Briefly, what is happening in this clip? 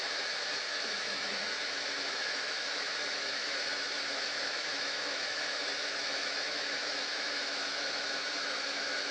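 Clicks and knocks as the cup is fitted onto a single-serve bullet-style blender.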